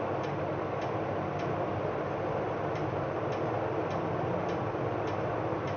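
Steady background hiss with faint, evenly spaced ticking, about two ticks a second.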